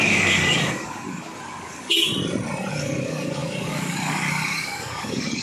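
A vehicle horn honks for about a second, then vehicle engines run slowly as traffic creeps past a broken-down truck.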